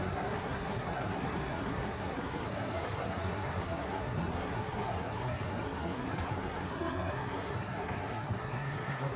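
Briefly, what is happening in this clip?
Steady low background rumble of a busy public place, with indistinct voices of people nearby.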